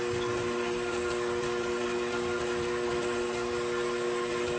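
KitchenAid stand mixer's motor running at a steady speed with an even hum, driving a spiralizer attachment that peels, cores and slices an apple.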